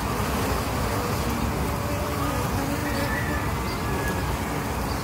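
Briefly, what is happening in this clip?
Honey bees buzzing steadily as they fly in and out of the entrance hole of a hollow-log hive.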